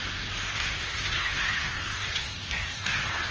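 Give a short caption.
Steady crackling, hissing noise with scattered clicks over a low steady hum.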